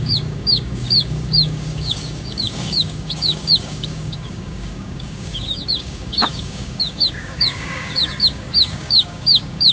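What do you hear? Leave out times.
Baby chicks peeping.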